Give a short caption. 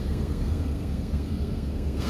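Steady low rumble heard from inside an airport apron bus.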